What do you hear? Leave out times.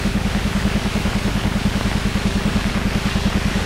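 Diesel locomotive engine running, a steady low throb with a fast, even pulse.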